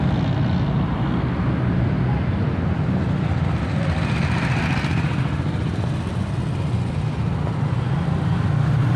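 Street traffic: motorcycles and cars running past, with a steady low engine hum that grows louder near the end.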